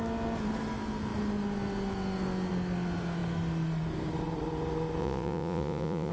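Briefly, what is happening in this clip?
Kawasaki ZX-10R's inline-four engine running under way, heard from on the bike.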